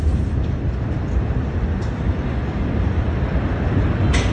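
A low, steady rumble, with a brief sharp crackle about four seconds in.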